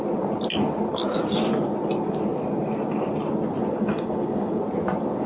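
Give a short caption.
A person chewing food with the mouth closed, with sharp clicks and scrapes of a plastic fork against a styrofoam takeout container.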